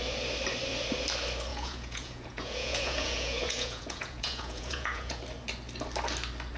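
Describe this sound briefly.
Close-miked wet chewing of a crispy barbecue chicken wing, with many short sharp mouth clicks.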